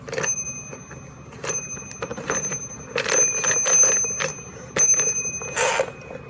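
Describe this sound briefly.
Bell inside a Fisher-Price Chatter Telephone toy ringing as its plastic rotary dial is turned: repeated short dings at irregular spacing, mixed with plastic clatter and rustling.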